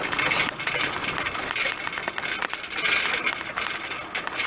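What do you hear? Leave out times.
Road and wind noise from a camera riding on a moving bicycle: a steady rush with a constant crackling rattle as the bike rolls over a rough road.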